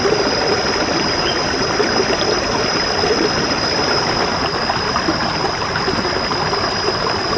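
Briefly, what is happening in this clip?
Shallow rocky stream running steadily.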